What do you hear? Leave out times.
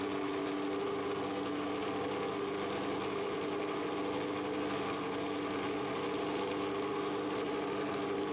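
Historic Formula 1 racing engines warming up in the pits. The first idles steadily with a few throttle blips.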